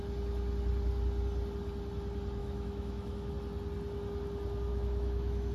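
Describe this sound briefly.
Excavator's diesel engine running, heard from inside the cab.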